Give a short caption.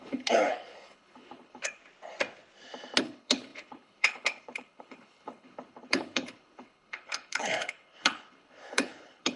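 Ratchet of a click-type torque wrench clicking in short runs as the cylinder head bolts of a Yamaha G2 golf cart engine are tightened to torque.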